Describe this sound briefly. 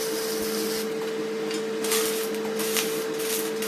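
MIG welder tack-welding steel plates onto a bracket: irregular crackle and clicks over a steady hum.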